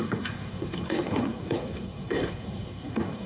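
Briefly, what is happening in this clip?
Irregular sharp clicks and light knocks, about nine of them.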